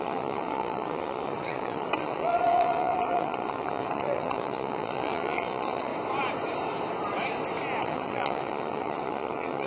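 Crowd chatter: a steady din of many indistinct voices. A sharp knock about one and a half seconds in is followed by a short swell in the noise with one voice briefly held on a single note.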